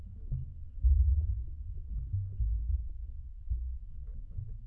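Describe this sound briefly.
Low, uneven underwater rumble of moving water heard through a submerged camera.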